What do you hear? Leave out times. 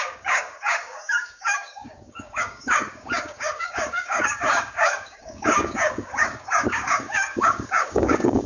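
Dogs barking rapidly over and over, with a couple of short pauses.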